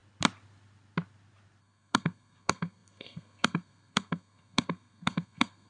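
Computer mouse buttons clicking about ten times at irregular intervals, some in quick pairs, as brush strokes are painted in an image editor. A faint steady low hum runs underneath.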